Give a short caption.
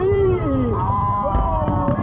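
Fireworks bursting in a continuous low rumble with occasional sharp cracks, mixed with the overlapping voices of people watching.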